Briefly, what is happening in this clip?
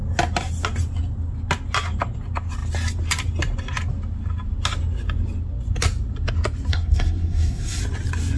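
Irregular sharp clicks and taps of plastic as a Samsung Galaxy Tab A 10.1's frame and housing are handled and pressed along their edges.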